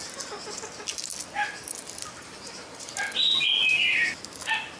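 Boiled quail eggshells crackling and clicking as fingers peel them. Several short, high-pitched animal whimpers come through at the same time, the loudest and longest about three seconds in.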